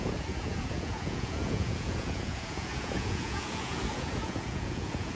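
Small sea waves washing up on a sandy shore, with wind buffeting the microphone and indistinct chatter from people on the beach.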